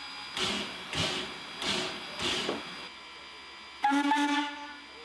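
Heisler geared steam locomotive getting under way: four exhaust chuffs about two-thirds of a second apart, then a short steam whistle blast a little past three and a half seconds in. It opens on the tail of an earlier short whistle toot.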